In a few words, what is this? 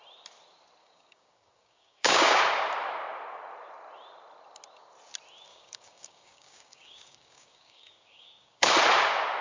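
revolver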